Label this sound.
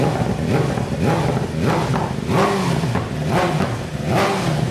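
motorcycle engine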